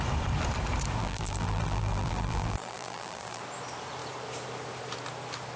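Red squirrel gnawing a peanut shell: faint, irregular crackling clicks over a low rumble that cuts off abruptly about three seconds in.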